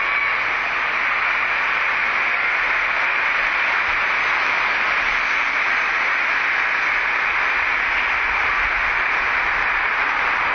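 Steady hiss of noise from a recording, even and unchanging, with no clear words in it.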